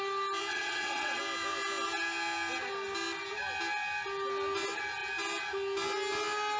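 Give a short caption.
Truck air horns sounding in a long, unbroken chorus of several held tones as lorries pass, with people shouting over them.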